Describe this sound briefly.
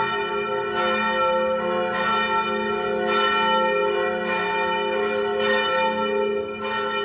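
Lund Cathedral's church bells ringing together in a continuous peal, calling to High Mass.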